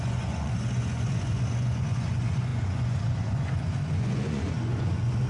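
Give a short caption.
Heavy diesel engine running steadily as a tracked excavator drags a stuck mud truck out by a chain.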